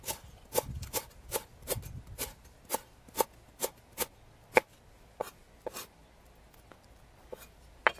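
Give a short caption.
Cleaver slicing lemongrass on a thick round wooden chopping block.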